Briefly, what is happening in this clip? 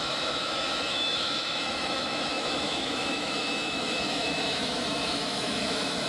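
Jet engines of a Citilink Airbus A320 spooling up to takeoff thrust.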